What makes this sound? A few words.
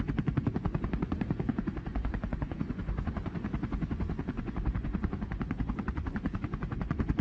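helicopter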